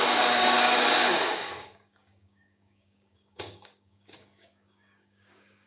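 Electric kitchen blender running, blending mango pulp and curd into lassi; it is switched off and winds down about one and a half seconds in. Two short knocks follow, one near the middle and one near the end.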